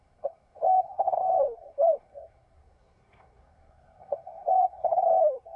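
Spotted dove calling twice, about four seconds apart. Each phrase is a short coo, then a run of coos into a long falling coo, and two softer trailing notes. This is the decoy call used to lure wild spotted doves.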